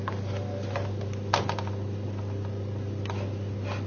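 A steady low hum with a few light clicks and taps as a metal baking tray of roasted vegetables is handled. The sharpest click comes about one and a half seconds in.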